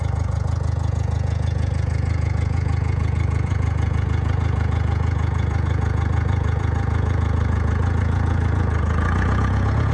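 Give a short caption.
Farm tractor engine running steadily at low speed.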